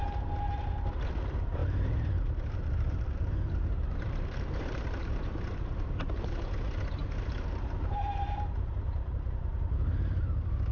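Off-road vehicle engine running steadily while riding a dirt trail, with wind and rumble buffeting the microphone. A brief steady beep sounds at the start and again near the end.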